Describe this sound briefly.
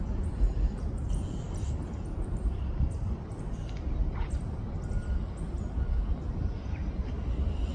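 Open-air ambience: an uneven low rumble like wind on the microphone, with birds calling a few times.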